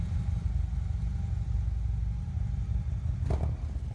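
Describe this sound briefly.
Harley-Davidson Tri Glide Ultra trike's V-twin running through Screamin' Eagle Street Cannon slip-on mufflers.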